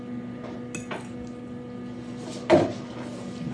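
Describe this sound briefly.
A metal fork clinking against a dinner plate: a couple of light taps.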